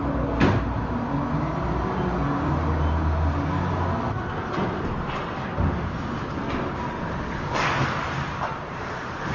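Hockey game play: a steady rink rumble broken by two sharp impacts, about half a second in and again about seven and a half seconds in.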